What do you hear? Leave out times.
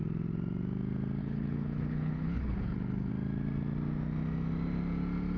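Ducati Streetfighter V4's V4 engine pulling away and accelerating, its pitch climbing steadily.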